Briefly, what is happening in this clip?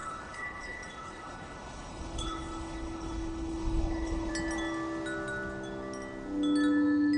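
Wind chimes tinkling: scattered, overlapping ringing notes at several pitches over a low rumble.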